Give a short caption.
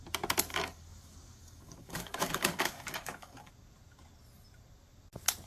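Irregular light clicks, taps and rustles of hands handling the plastic base of an electric stand fan.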